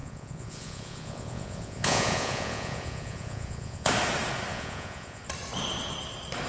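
Badminton rackets striking the shuttlecock during a rally. There are two loud smacks, about one and a half and three and a half seconds in, then lighter hits near the end, each ringing on in the echo of a large hall.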